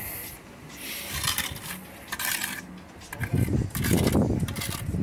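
A steel mason's trowel clinks, taps and scrapes on brick and mortar in short, scattered strokes. From about three seconds in, a heavy low rumble is the loudest sound.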